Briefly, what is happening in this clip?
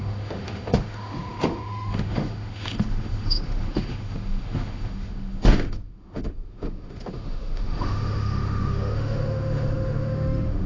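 Car sounds heard from the driver's seat.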